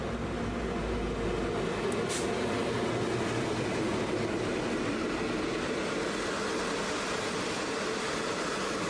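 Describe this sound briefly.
A V/Line VLocity diesel railcar set running past on the tracks.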